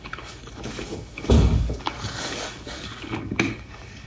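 Mostly quiet room with one soft, low thump about one and a half seconds in and a couple of faint clicks near the end.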